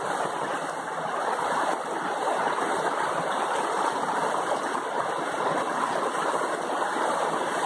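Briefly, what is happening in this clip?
Rocky mountain stream rushing over boulders and small cascades.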